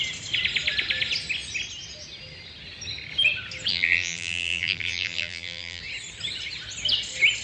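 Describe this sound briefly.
Several songbirds singing and calling at once in woodland, a dense chorus of overlapping chirps and rapid trills.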